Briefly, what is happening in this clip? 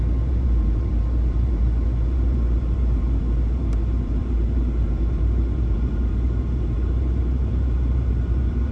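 Steady cabin noise of a Boeing 737-800 airliner in flight: a deep rumble of engines and airflow with faint steady whine tones.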